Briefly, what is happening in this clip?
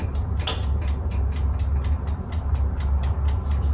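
Soft, even ticking over a low steady hum.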